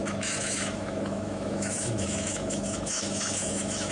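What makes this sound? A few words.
bone saw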